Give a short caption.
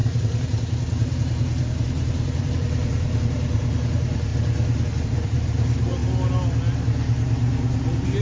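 V8 engine of an LS-swapped Chevrolet OBS pickup idling steadily.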